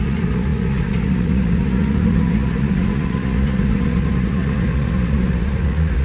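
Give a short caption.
Tram's motor running steadily as it carries passengers along, a low hum that shifts slightly in pitch a few times.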